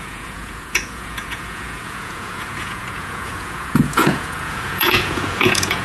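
Small metal clicks and clinks as a steel spring hook tool works a clutch spring into place on a chainsaw's centrifugal clutch: one click about a second in, then a few sharper clicks from about four seconds on, the loudest about five seconds in.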